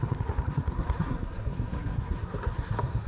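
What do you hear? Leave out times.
Motorcycle engine running steadily at low revs while ridden slowly, a rapid even beat of exhaust pulses.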